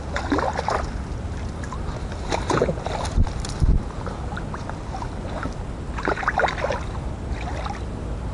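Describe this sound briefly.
A hooked trout splashing and thrashing at the water's surface as it is drawn into a landing net, in irregular bursts of sloshing water.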